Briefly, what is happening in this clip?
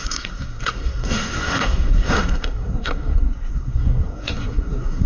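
Winter pruning of a young Hachiya persimmon tree by hand: footsteps in snow and rustling of branches, with several sharp clicks.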